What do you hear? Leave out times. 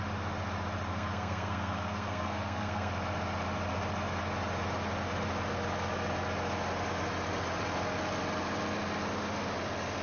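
John Deere 6030's turbocharged six-cylinder diesel running steadily under load while pulling a moldboard plow through the soil.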